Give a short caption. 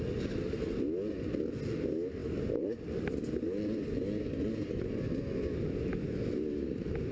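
Dirt bike engine revving hard and constantly, its pitch rising and falling with the throttle as it races over a rough dirt track, with scattered knocks and clatter from the bike.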